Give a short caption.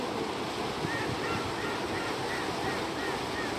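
Rushing water of a passenger boat's bow wave and wake.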